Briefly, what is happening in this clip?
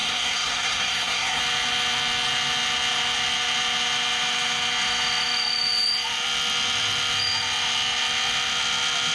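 Benchtop mini lathe running under power as it takes a cut, its motor and gears giving a steady whine.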